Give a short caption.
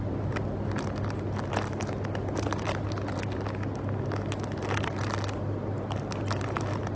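A crunchy Fox's Crunch Creams oat biscuit being chewed, with its plastic packet crinkling in hand: irregular bursts of crackly clicks over a steady low hum.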